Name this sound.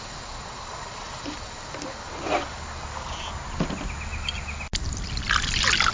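pouring water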